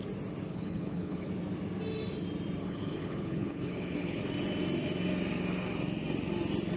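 Steady engine drone amid roadside traffic noise, with a higher whine coming in about four seconds in.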